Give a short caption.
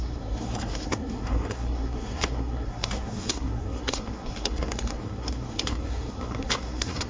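Trading cards being handled on a tabletop: scattered light clicks and taps as cards are moved and set down.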